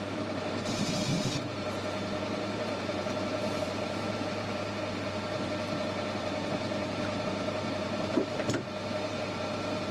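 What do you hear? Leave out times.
Gear-head metal lathe running with a steady gearbox hum and whine while a steel bar is turned, with brief hissing patches of cutting.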